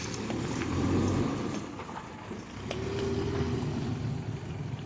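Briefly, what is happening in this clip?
JCB backhoe loader's diesel engine running under load as its front bucket pushes and scrapes crushed stone along the road surface.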